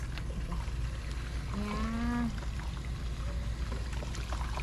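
Water spraying from a garden hose nozzle onto a snake plant's root ball and splashing down into a basin of water, washing the soil off the roots. A short voice sound comes about one and a half seconds in.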